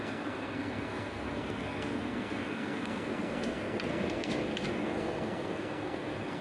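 Two-bowl slush machine running, with its cooling unit and auger motors making a steady mechanical hum while the spiral augers churn the half-frozen slush. A few sharp clicks about three and a half to four and a half seconds in.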